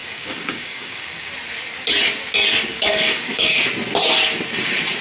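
A metal spatula scraping and knocking against a wok as noodles are stir-fried, over a low frying sizzle. For about the first two seconds only the sizzle is heard; then the spatula strikes come about twice a second, some leaving a short metallic ring.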